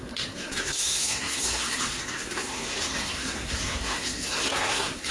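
Toy remote-control boats churning the water in a bathtub: splashing and sloshing that comes in bursts, strongest about a second in and again near the end.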